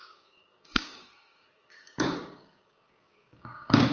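Three knocks of hard-set, red sugar-coated apples against an enamel tray as they are handled, the last knock the loudest; the hard clack shows the sugar coating has set solid.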